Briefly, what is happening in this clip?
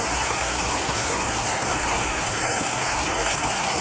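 Small cascade of water spilling over rocks into a shallow pool: steady splashing and rushing of running water.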